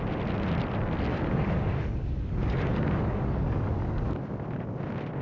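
Wind buffeting the microphone of a camera held out in the airstream while speedflying: a loud, steady rush with a heavy low rumble. The deep rumble drops away and the noise eases slightly about four seconds in.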